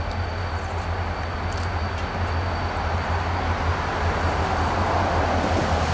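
Reading & Northern diesel freight locomotives approaching, their engines a steady low rumble that grows gradually louder.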